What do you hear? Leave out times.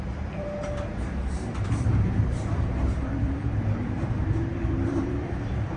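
Inside a TTC Flexity Outlook streetcar pulling away and gathering speed: a steady low rumble of the car running on its rails.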